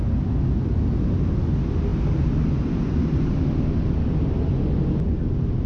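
Steady low rumble of a car ferry's engines and onboard machinery.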